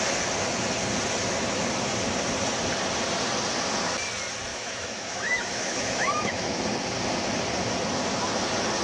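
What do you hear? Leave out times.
Ocean surf breaking and washing ashore, a loud, steady rush of water, with indistinct distant voices now and then.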